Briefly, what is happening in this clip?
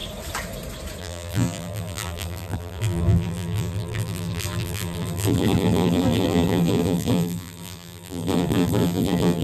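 Eggs cracked one after another into a hot oiled carbon-steel wok on a gas wok burner and frying, with sharp taps of shells and clinks of metal bowls.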